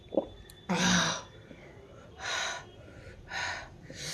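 A person breathing hard: a loud, voiced gasp about a second in, then three softer breathy breaths.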